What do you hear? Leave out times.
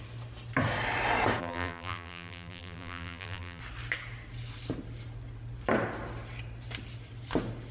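Rolling pin working a ball of dough on a silicone mat over the counter: a string of scattered knocks and taps as the pin is pressed, lifted and set down.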